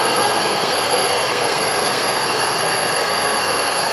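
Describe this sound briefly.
Steady outdoor background noise.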